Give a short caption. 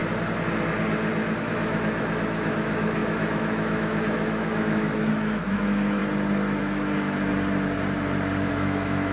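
A few light clicks of the lid being pressed onto a countertop blender.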